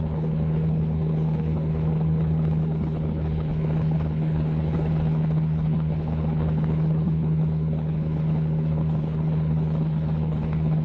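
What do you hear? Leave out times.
Outboard motor of a flats skiff running steadily at cruising speed.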